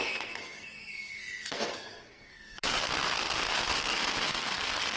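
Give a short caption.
Firecrackers popping irregularly.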